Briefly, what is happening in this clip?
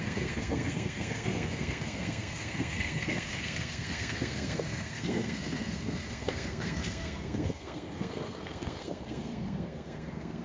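Police helicopter flying overhead, the rapid beat of its rotor steady throughout.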